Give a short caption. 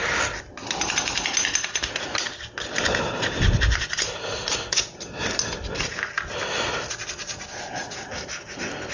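Toothbrush scrubbing a Suzuki GSF650 Bandit rear brake caliper in a stainless steel sink, in irregular scratchy strokes.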